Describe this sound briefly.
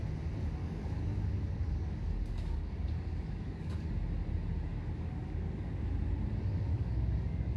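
MAN ND323F double-decker bus running, heard from on board.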